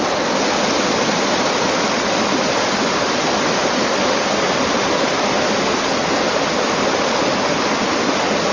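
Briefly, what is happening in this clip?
Steady rushing noise of rain and running storm water.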